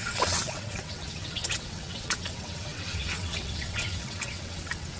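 Close-up wet eating sounds of cooked water snake being bitten and chewed: irregular sharp mouth clicks and smacks over a steady low rumble.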